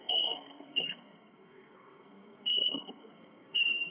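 Chalk squeaking on a blackboard while writing: about six short, high squeaks of a steady pitch at irregular intervals, with faint taps of the chalk against the board.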